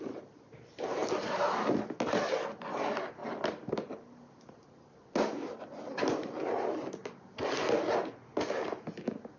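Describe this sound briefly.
Small plastic toy monster figures knocking and scraping against each other and the tabletop during play, in a string of short rubbing bursts.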